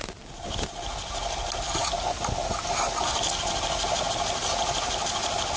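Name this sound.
air leak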